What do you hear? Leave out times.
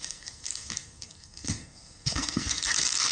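Clear plastic packaging bags being handled while items are taken out of a phone box.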